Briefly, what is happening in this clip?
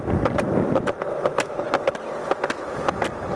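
Skateboard wheels rolling on concrete with a steady rumble, broken by many sharp clacks of the board striking the ground.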